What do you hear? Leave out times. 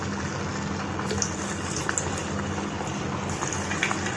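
Hot vegetable oil sizzling steadily in a kadai as raw veg Manchurian balls are deep-fried. Scattered small crackles run through it. The sizzle starts as the first ball drops in.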